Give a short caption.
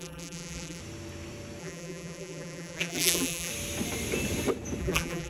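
Electric commuter train running along the track.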